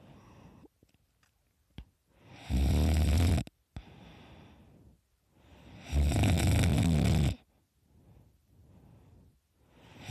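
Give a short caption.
A person snoring loudly.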